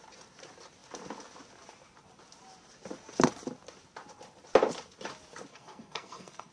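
Shoes being pulled off wooden closet shelves and dropped on the floor: a few irregular knocks and thumps, the loudest about three and four and a half seconds in, with rustling between.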